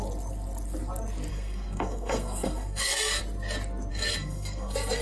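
Light clinks and knocks of glassware as a glass mug and bowl are handled on a stone countertop, with a short scraping sound about two and a half seconds in.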